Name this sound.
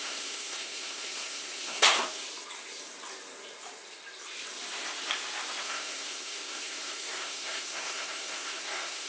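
rushing noise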